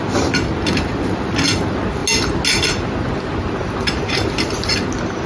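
Eating at a table: a string of short clicks and clinks from metal cutlery against ceramic plates, mixed with chewing of chicken wings. The loudest clinks come about two and two and a half seconds in, with lighter ticks after.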